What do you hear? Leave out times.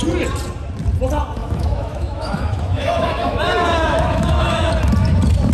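Basketball being dribbled and bouncing on a sports hall court, with players' voices calling out and echoing in the hall.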